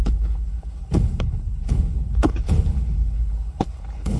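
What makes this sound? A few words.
pickaxe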